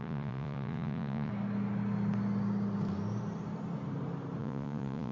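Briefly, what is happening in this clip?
Car engine droning steadily, heard from inside the cabin at highway speed.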